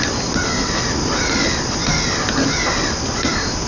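A few light clicks of a metal knitting hook working the pegs of a knitting loom, over a steady background hiss, with faint repeated bird calls in the background.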